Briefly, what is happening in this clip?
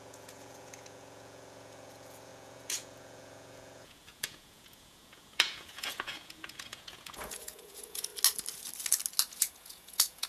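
Irregular clicks, taps and light clattering of a toy airliner's metal and plastic parts being handled and taken apart, in two busy stretches.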